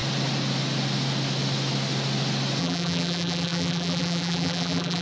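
Helicopter in fast cruise: steady rotor and engine drone, a constant low hum under an even hiss, unchanging throughout.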